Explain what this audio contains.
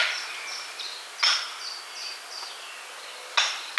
Sound effects > Other mechanisms, engines, machines
Someone shaping stone in a rural area of Wales